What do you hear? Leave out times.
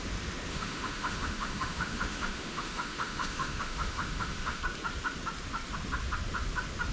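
Chickens clucking in a quick, even run of short calls.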